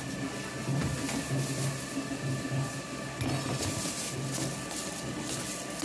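A plastic bowl and a microwave oven door being handled, giving a few sharp knocks and clatters, mostly in the second half, over a low steady hum.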